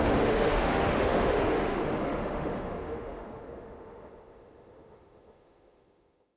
Powerful Starship Rocket Flyby
A powerful multi-engine starship flying by.
airplane, distorted, engine, flyby, powerful, rocket, ship, spaceship, starship, thrusters